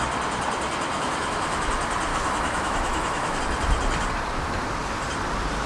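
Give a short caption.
City street traffic noise: a steady hum of road traffic.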